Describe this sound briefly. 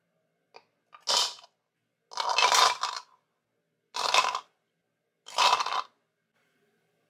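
Hard plastic parts of a toy ice cream maker being handled and fitted together: a series of short clacks and rattles, about eight separate bursts with pauses between.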